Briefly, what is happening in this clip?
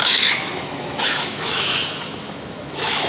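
Packing tape and cardboard cartons being worked by hand.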